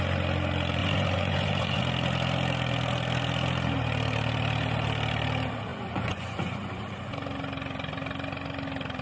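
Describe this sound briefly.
Steady engine-like drone of a miniature tractor, a low hum whose pitch steps down and up several times.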